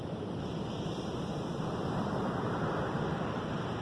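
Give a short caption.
Ocean surf breaking and washing up a sandy beach.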